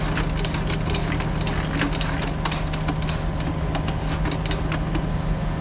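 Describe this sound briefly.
Steady low drone of a running engine-driven machine, with frequent light clicks and knocks scattered over it.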